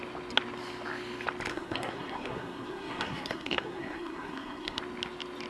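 Cockatiel's beak nibbling at the camera right beside the microphone: scattered small, irregular clicks and ticks over a faint steady hum.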